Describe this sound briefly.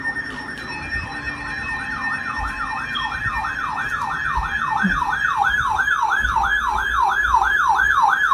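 Weather alert radios sounding their siren-like alarm for a flash flood warning.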